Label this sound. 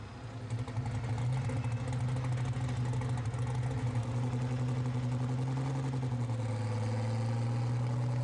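engine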